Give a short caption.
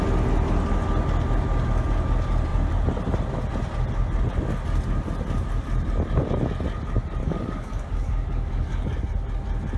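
DBR-class diesel-electric locomotive's engine working as the loco pulls away light past the platform.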